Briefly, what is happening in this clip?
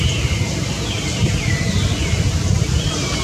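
Forest ambience.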